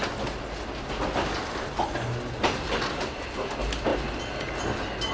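Old passenger coach running on the rails, heard from inside the carriage: a steady rumble and rattle with scattered knocks from the wheels. A thin high ringing tone comes in just at the end.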